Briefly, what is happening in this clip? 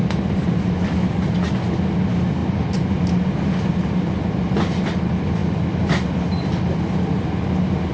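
Cummins ISL9 inline-six diesel engine of a NABI 40-foot transit bus, heard from inside the cabin.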